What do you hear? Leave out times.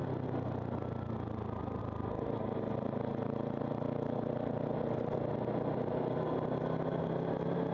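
Kawasaki Ninja 300's parallel-twin engine heard from a camera on the bike, over wind and road noise.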